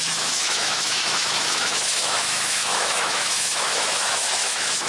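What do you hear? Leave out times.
Pressure washer jetting water into a pile of dirty snow.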